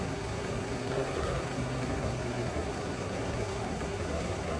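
Steady hum of cockpit fans and equipment in a Boeing 737 Classic flight deck on ground power, a constant tone held over an even rush of air.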